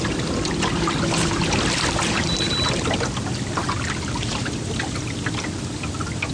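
Small splashes and trickles of water lapping against a boat's hull, over a faint steady low hum, with scattered light clicks.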